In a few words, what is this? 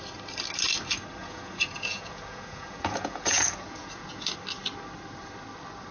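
drill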